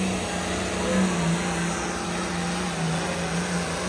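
Modified diesel pulling tractor's engine running loud and flat out while dragging the weight-transfer sled down the track, a steady heavy drone whose pitch dips a little about one and a half seconds in.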